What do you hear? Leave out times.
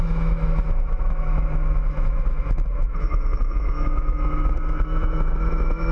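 Kawasaki ZX-14R's 1441 cc inline-four engine running under way, its pitch rising and falling gently in several slow swells with no sharp shifts. Heavy wind rumble on the microphone sits under it throughout.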